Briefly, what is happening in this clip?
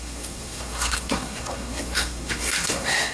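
A handheld adhesive dispenser pressed and run along a paper bow, with paper handled by hand.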